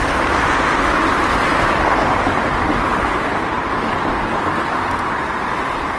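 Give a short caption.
Steady city street ambience dominated by road traffic noise.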